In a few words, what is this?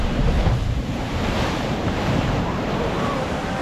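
ocean waves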